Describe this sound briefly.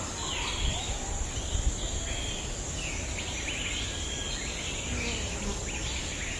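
Outdoor ambience of insects buzzing steadily at a high pitch and many birds chirping throughout.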